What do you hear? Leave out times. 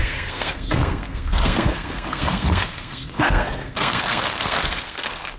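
Plastic rubbish bags rustling and crinkling as gloved hands lift them and pull them open, in irregular bursts, with a few brief murmured voice sounds.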